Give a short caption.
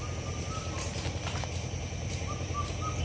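A bird calling outdoors.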